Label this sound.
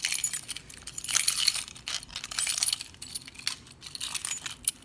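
keys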